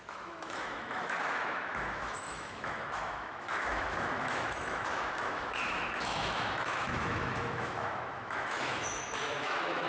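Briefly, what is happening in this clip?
Table tennis ball clicking off the paddles and bouncing on the table in quick rallies, with short breaks between points.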